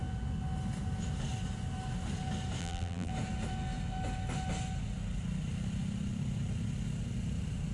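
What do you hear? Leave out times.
Railway level-crossing warning alarm sounding a steady tone over a constant low rumble.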